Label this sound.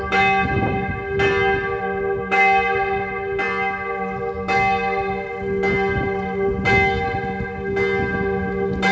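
church bell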